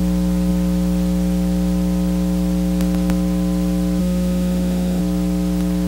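Steady electrical mains hum and buzz with faint hiss on a VHS tape transfer, with two faint clicks about three seconds in.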